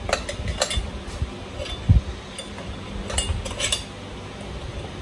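Light metallic clicks and clinks of a screwdriver and small screws being handled against the metal chassis of a gas RC truck, with one dull thump about one and a half seconds in.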